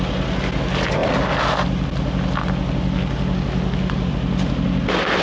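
Mercedes-Benz G-Class engine turning slowly as the truck crawls over rock, with a few crunches of tyres on stones and dry leaves. About four and a half seconds in, the sound changes abruptly to a louder, noisier mix.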